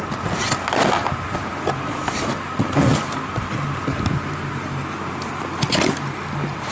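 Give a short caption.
Handling noise: a few scattered sharp knocks and clicks.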